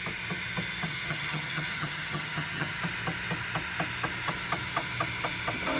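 FlashForge Finder 3D printer printing, its print head moving back and forth in quick strokes with an even ticking about four times a second, over a steady hiss.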